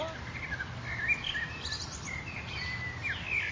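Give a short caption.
Many wild birds singing and chirping together, short overlapping notes all through, over a faint low hum.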